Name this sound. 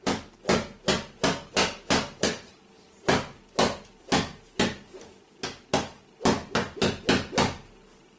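cane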